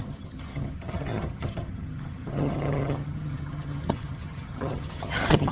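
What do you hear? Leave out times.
An old Pontiac Catalina being pushed by hand across a concrete garage floor: its tyres roll with a low rumble, with scattered clicks and knocks and shoes scuffing and scraping on the concrete.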